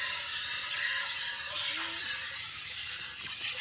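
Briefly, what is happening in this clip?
Water buffalo being milked by hand.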